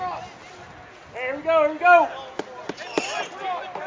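Distant voices calling out across an outdoor soccer field, with a few short shouts about halfway through. A couple of short, sharp knocks follow the shouts.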